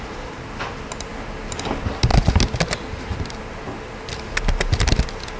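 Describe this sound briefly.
Typing on a computer keyboard in three short bursts of keystrokes.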